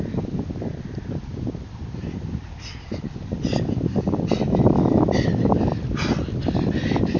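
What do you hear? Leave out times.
Wind buffeting the microphone.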